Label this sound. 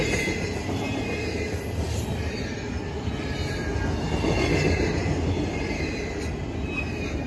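freight train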